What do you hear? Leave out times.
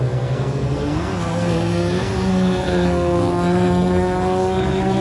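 Race car engines pulling hard at high revs.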